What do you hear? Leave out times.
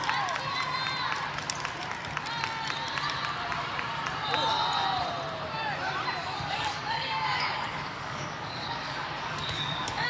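Athletic shoes squeaking on an indoor sport court as volleyball players move through a rally, with sharp smacks of ball contacts, over the steady background chatter and hum of a large gym hall.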